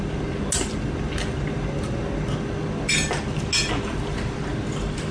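A metal fork clinking against a plate: a sharp clink about half a second in and two more between two and a half and three and a half seconds in, over a steady low hum.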